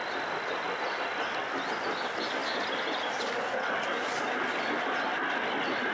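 Distant LNER A4 three-cylinder steam locomotive working hard as it pulls away with its train: a steady rush of exhaust and running noise, faint and growing gradually louder.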